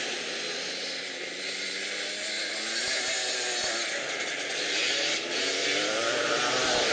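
Suzuki RM250 two-stroke single-cylinder motocross engine in a Yamaha Tri-Z quad, revving up and down repeatedly as the quad is ridden.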